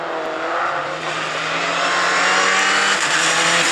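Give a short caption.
Rally car engines run hard past the spectators, one car after another, the pitch climbing through each gear and falling back when the driver lifts or shifts. Sharp cracks come in between.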